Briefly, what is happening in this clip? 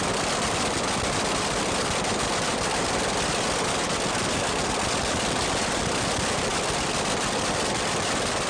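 Supercharged racing-boat engine running with open exhaust pipes, a loud rapid crackle of firing strokes.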